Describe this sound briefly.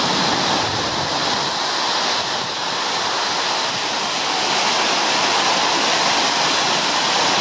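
Sea surf breaking and washing up a sandy beach.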